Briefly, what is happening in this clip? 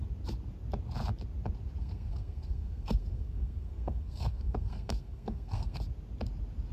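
Ballpoint pen writing a kanji on paper: faint short scratches and light taps of the tip, one for each stroke.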